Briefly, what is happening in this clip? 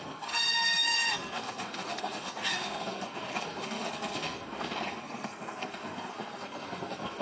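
Class 101 diesel multiple unit running in slowly on its underfloor diesel engines, wheels rumbling over the track.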